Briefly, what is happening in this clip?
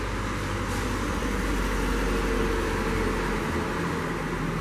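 Distant city road traffic.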